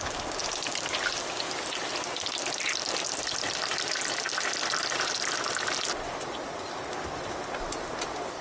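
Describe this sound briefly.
Crinkle-cut hash brown potatoes sizzling in a cast-iron skillet, turned with a metal spatula that scrapes and clicks against the pan.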